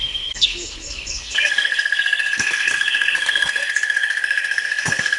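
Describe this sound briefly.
Many birds chirping and calling over a steady high-pitched trill.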